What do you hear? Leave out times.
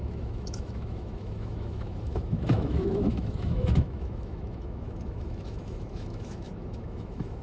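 Car running, heard from inside the cabin while it moves through snow: a steady low rumble of engine and road noise.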